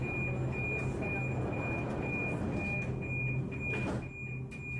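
Door warning beeps of a Budapest M4 Alstom Metropolis metro train, an even high beep about twice a second that signals the doors are closing. A single knock about four seconds in is the doors shutting.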